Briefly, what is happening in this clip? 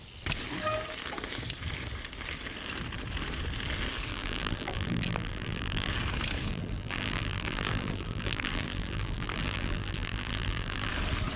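Trek Remedy mountain bike descending a loose gravel and stone trail at speed: the tyres crunch over the stones and the bike rattles with frequent small knocks.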